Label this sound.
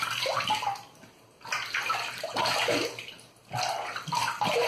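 water splashing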